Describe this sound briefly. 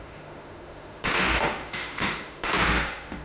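Flat of a cleaver smacking down on white peppercorns on a plastic cutting board to crack them.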